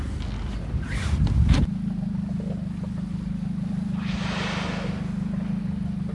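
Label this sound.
whale blow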